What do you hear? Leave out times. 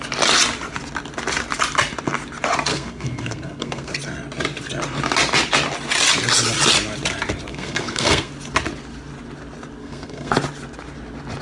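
Cardboard box and paper wrapping handled and opened by hand: rustling and scraping of paper and card.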